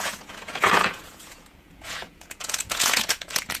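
Crinkly plastic blind-bag packet being handled and torn open by hand: bursts of crinkling with a louder rip about a second in, a short pause, then a run of crinkling in the last two seconds.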